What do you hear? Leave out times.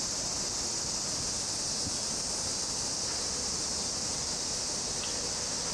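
Steady chorus of cicadas, a continuous high-pitched buzzing that holds unchanged, over a weak low background rumble.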